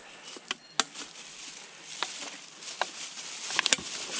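Litter being stuffed into a plastic carrier bag: the thin bag rustles while a plastic bottle and a drink can crinkle and knock against each other, giving a series of sharp clicks and crackles, several of them close together near the end.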